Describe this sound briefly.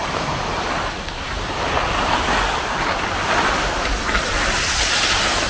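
Skis hissing and scraping over groomed snow on a downhill run, rising and falling in a few long swells.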